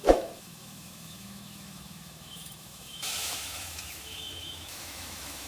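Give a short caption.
Tomato paste and onion masala sizzling in a metal kadhai as it is stirred with a ladle.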